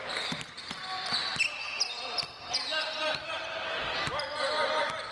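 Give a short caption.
A basketball being dribbled on a hardwood gym floor during a game, with players' and spectators' indistinct shouts and chatter throughout.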